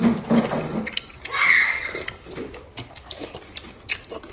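A man eating noodle soup: chewing, with light clicks of chopsticks and bowl. A short murmur comes near the start, and a brief hiss about two seconds in.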